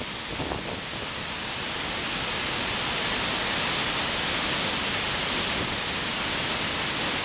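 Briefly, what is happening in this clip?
Heavy flow of water pouring over a concrete erosion-control dam spillway and crashing into the plunge pool below: a loud, steady rush of white water.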